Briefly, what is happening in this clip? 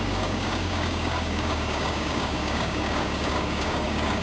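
Guru Hindustan Missile Model paddy thresher running steadily while threshing paddy: a loud, continuous mechanical clatter over a low hum that shifts slightly in pitch a couple of times.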